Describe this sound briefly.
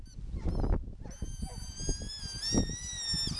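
Australian shepherd whining in excitement: a few short high-pitched whines.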